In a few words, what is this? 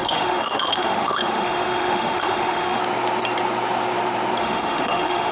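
water drip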